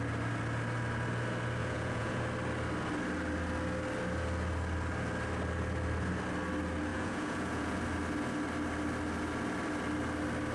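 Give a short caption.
Engine of a 1990 Bimini 29 sportfisherman running steadily underway, a continuous drone over the rush of water and wind, its pitch shifting slightly a few times.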